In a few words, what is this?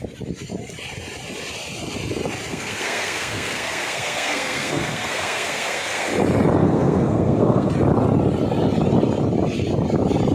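surf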